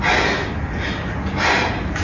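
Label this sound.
breathing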